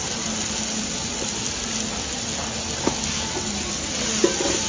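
Black squid-ink spaghetti with shrimp and squid stir-frying in a shallow pan, sizzling steadily as a silicone spatula turns it, with two short knocks of the spatula against the pan about three seconds in and near the end.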